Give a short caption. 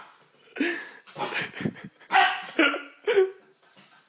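A puppy barking at its own reflection in a mirror: a long string of short, sharp barks and yips, about twenty of them, coming in uneven bursts.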